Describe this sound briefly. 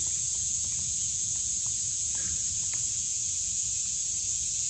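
Steady high-pitched insect chorus, unbroken and even in level, over a low rumble with a few faint clicks.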